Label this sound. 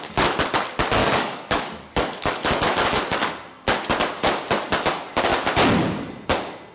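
firecrackers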